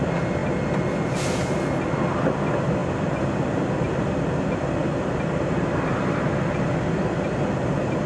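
MAN TGX lorry's diesel engine running steadily, heard from the cab, with a short hiss of air from the air brakes about a second in.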